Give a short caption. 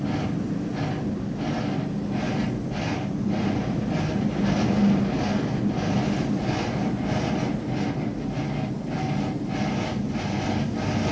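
Steady low rumble and hum of a gondola cabin riding along its cable.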